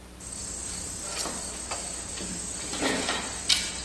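Crickets chirring steadily in a high, even band, with a few soft scuffs and a light knock near the end.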